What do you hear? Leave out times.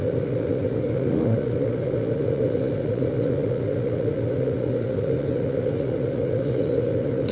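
A steady low mechanical hum, like a fan or small motor running. Over it come a few faint ticks as an adhesive polarizer film is slowly peeled off a gauge's LCD.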